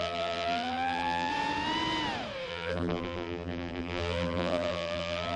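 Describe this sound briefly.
FPV quadcopter's brushless motors and propellers whining, heard from the onboard camera.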